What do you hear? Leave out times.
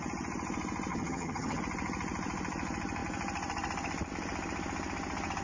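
A 16 HP single-cylinder diesel engine, just started by hand crank, running with a fast, even chugging knock.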